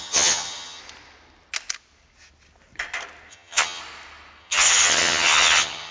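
A few sharp metallic clinks and knocks, then a cordless impact driver hammering loudly for just over a second near the end, backing out a bolt on the conditioner roll's tension bracket to take the pressure off the roll.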